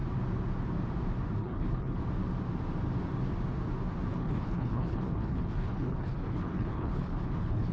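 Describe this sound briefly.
Steady in-cabin road and wind noise from a 2021 Mazda MX-30 electric car driving at autobahn speed. It is an even low rumble from the tyres and the wind, with no engine note since the car runs on a single electric motor.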